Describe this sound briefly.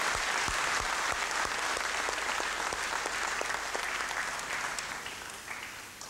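Audience applauding in a large hall.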